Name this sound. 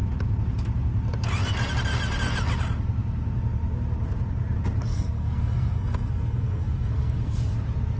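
ATV starter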